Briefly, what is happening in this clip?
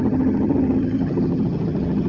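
CFMoto NK400's parallel-twin engine running through a newly fitted Villain R11 aftermarket exhaust.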